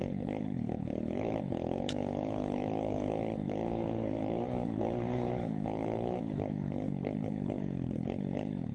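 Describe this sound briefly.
Pit bike's single-cylinder four-stroke engine running under load, its pitch rising and falling over and over as the throttle is opened and closed.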